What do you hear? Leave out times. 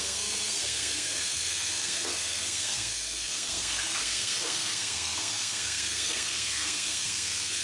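Hot water tap running hard into a stainless steel kitchen sink, splashing over a bowl of boiled beef.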